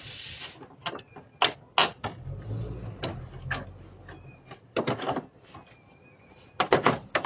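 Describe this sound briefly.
Irregular clicks, knocks and light clattering from hands and parts being worked on an air conditioner's outdoor unit.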